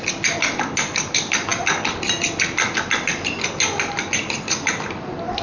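A fork beating a raw egg in a plate, its tines clicking against the plate about five times a second. The beating stops about four and a half seconds in.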